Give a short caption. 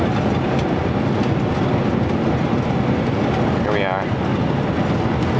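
Steady cabin noise of a jet airliner landing, with its engines and rushing air heard from a window seat as it rolls down the runway.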